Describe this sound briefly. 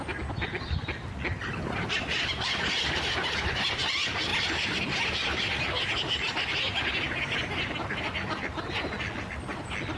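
Mallards quacking and black-headed gulls calling over one another in a flock of waterbirds crowding in for food.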